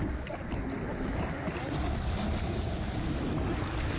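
White water rushing and splashing around a kayak, with sharp splashes of paddle strokes and wind buffeting a deck-mounted camera's microphone.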